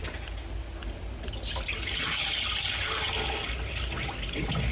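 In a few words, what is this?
draining liquid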